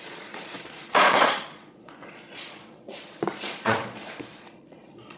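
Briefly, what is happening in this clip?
A spoon spreading tomato sauce over pizza dough in a round metal pan: soft, irregular scraping strokes with a few sharp clinks of the spoon against the pan.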